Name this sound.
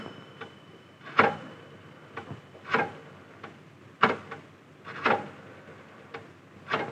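clicks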